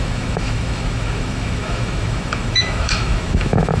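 Buttons of a UNI-T UT181A multimeter clicking as they are pressed. There is a single click early on, a short high beep from the meter's keypad tone about two-thirds of the way in, and a quick run of clicks near the end.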